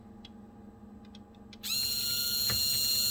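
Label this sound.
electric motor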